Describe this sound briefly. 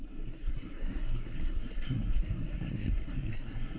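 Motorcycle engine running as it rides along a rough gravel lane, under a steady low rumble.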